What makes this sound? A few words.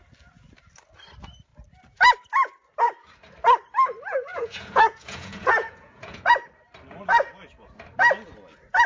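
dog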